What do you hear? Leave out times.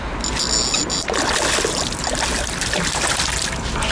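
Water splashing and sloshing as a slingshot-shot carp is hauled in through the shallows.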